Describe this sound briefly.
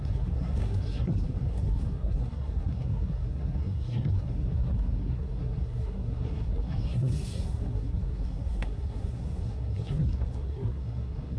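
Car driving on a rain-wet road at night: steady road and engine rumble.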